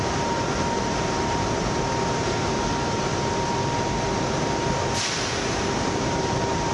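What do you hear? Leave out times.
Magnesium wire treatment of molten iron for ductile iron: a steady, loud rushing roar from the reacting ladle and treatment station, with a steady two-note machinery hum and a few faint cracks.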